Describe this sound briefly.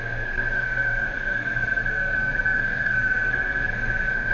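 Offshore platform crane's machinery running with a steady high-pitched whine over a low hum.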